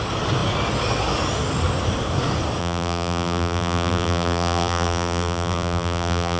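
Slot cars lapping the track: their small electric motors give a high whine that rises and falls over and over as the cars speed up and slow down round the circuit, over a steady hiss of cars running in the slots.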